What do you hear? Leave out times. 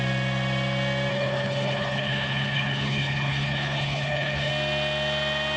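Honda Monkey 125's single-cylinder engine on its stock exhaust, running under load on a rolling-road dyno, its revs climbing slowly and steadily through the pull.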